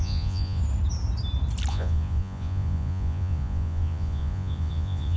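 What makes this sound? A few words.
water splash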